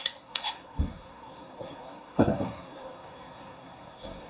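A spoon scraping and tapping on a plastic bowl in a few quick clicks, then scattered dull knocks and clacks of kitchenware being handled, the loudest knock about two seconds in.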